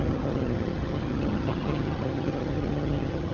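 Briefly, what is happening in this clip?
Sentry 40V2T outdoor warning siren sounding a steady tone, several pitches held together.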